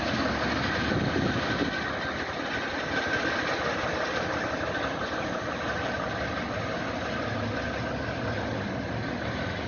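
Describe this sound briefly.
Small narrow-gauge diesel locomotive of a sugar-cane railway running steadily.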